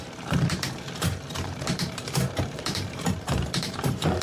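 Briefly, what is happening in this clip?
Mountain bike drivetrain turned by hand: the chain runs over the spinning rear cassette with a dense, irregular run of clicks and ticks as the rear derailleur shifts through the gears. The shifting is clean on the freshly built bike and needs no adjustment.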